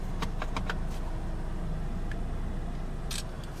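Steady low hum inside a car's cabin, with a few light clicks in the first second and a short burst of rustling noise near the end.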